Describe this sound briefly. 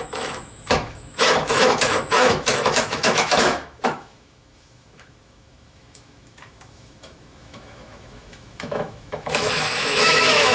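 Hands handling the opened TV chassis and its wiring: small clicks and rustles of connectors and parts.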